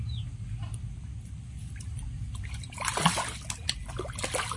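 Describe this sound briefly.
Shallow muddy water sloshing and splashing as a hand works in it and fish thrash at the surface.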